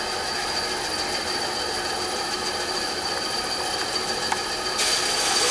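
TOTAL benchtop band saw switched on, its motor and blade starting suddenly and settling into a steady run with a whine. About four and a half seconds in, the blade starts cutting into a thick wooden block, adding louder, higher sawing noise.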